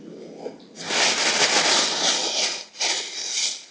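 Thin plastic bag crinkling and rustling as it is handled and pulled open. It starts about a second in and comes in two or three spells.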